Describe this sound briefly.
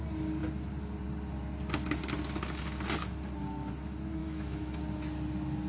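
Kobelco SK135SR excavator's diesel engine running steadily with a held whine, while its Westtech Woodcracker C350 felling shear works a tree.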